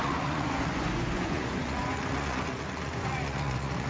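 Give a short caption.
Ferrari and Lamborghini supercar engines revving as the cars drive slowly past one after another, the engine note rising and falling with throttle blips, with people talking in the background.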